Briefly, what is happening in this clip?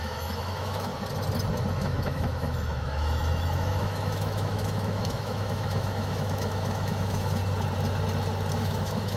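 A 200-horsepower Caterpillar crawler bulldozer's diesel engine running hard as the dozer pushes into trees and brush.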